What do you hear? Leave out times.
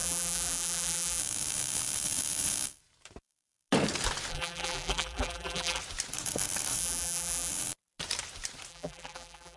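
Crackling and buzzing of an electric welding arc, dense sharp crackles over a steady hum, in three runs.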